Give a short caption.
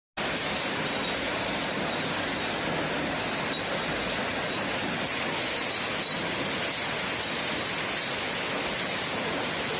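Hail falling heavily, hailstones pelting the ground, terrace and plants in a dense, steady din.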